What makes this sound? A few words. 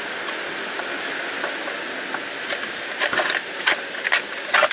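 metal parts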